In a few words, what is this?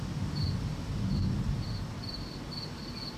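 cricket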